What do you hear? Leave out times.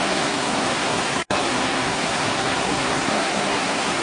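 Athirappilly Falls in full monsoon flood, a dense, steady rush of falling water.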